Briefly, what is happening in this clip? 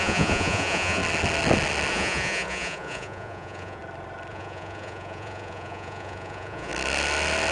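Engine and road noise of a small vehicle being ridden down a street, heard from on board.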